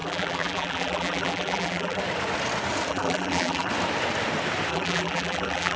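Lionel-style O-gauge model freight train running past: a steady rumble of wheels on the track.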